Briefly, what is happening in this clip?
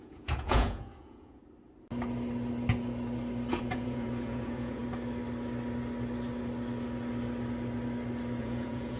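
Microwave oven door shut with a loud clunk.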